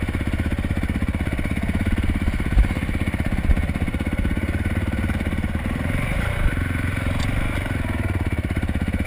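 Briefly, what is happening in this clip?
Honda dirt bike engine, ridden on a rocky single track.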